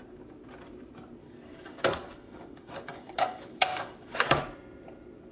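A handful of short clicks and knocks of metal and plastic parts being handled inside a small desktop computer's metal case, starting about one and a half seconds in.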